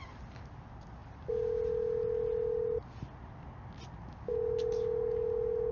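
Telephone ringback tone: two long, steady beeps of about a second and a half each, with a pause of the same length between them, while the called taxi line rings unanswered.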